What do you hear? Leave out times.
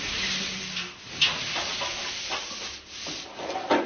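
Paint roller on an extension pole rolling ceiling paint onto a plasterboard ceiling: a rubbing swish repeated over many strokes, with short breaks between them.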